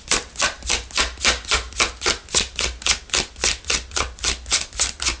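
A deck of tarot cards being shuffled by hand, the cards clicking against each other in a quick, even run of about five clicks a second.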